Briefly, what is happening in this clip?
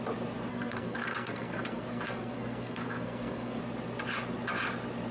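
Light metallic clicks and rattles as a drill bit is loosened and taken out of a milling machine's drill chuck by hand.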